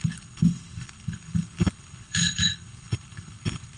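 A plastic spoon stirring a thick powder paste in a small glass bowl, giving a few faint soft taps, then two sharp ringing clinks of glass on glass about a quarter second apart, a little past the middle, as a small glass oil bottle knocks against the bowl.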